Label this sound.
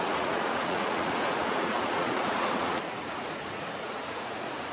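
stream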